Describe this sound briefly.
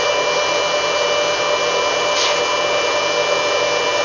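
Continuous hiss of paint being sprayed onto small diecast model parts, over a steady mechanical hum.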